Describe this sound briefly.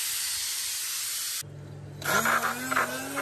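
Pressure cooker whistling.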